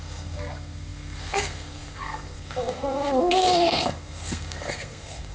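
A baby's short strained, whiny vocal sound lasting about a second, about two and a half seconds in. It bends up and down in pitch and carries breathy noise. A single short click comes shortly before it.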